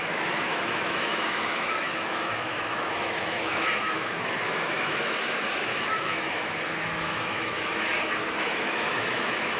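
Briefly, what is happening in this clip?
Hand-held hair dryer blowing steadily on high, a rush of air with a steady motor hum under it, while the hair is worked straight over a round brush.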